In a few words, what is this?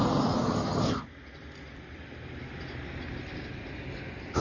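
roofing torch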